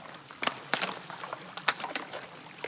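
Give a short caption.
Horse wading through a shallow creek.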